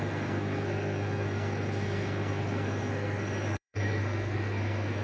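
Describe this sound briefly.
Steam turbine and generator running.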